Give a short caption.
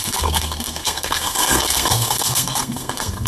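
Wrapper of a basketball sticker pack crinkling and tearing as it is ripped open by hand.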